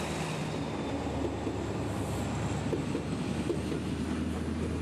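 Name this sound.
train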